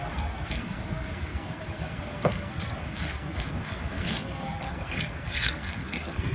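A handful of short, sharp scraping or cutting strokes at irregular intervals, over a low steady rumble.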